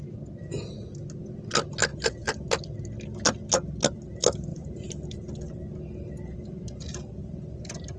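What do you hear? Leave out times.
Knocks, clicks and rattles of a freshly caught fish being landed and unhooked by hand in a small boat.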